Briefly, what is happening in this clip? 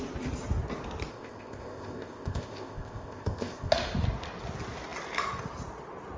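Light handling noises of small plastic bottles and a funnel: scattered clicks and knocks with soft low thumps.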